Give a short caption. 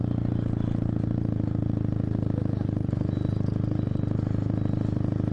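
Benelli TNT 300's parallel-twin engine running through an SC Project aftermarket exhaust, holding a steady, even engine note at low revs while the motorcycle cruises.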